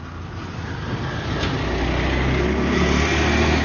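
A vehicle's low engine rumble swells louder over the first three seconds or so. Two sharp clicks stand out, one partway through and one near the end.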